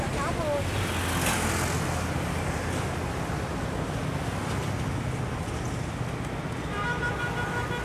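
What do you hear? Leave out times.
Steady street traffic of motorbikes and cars passing on a busy road.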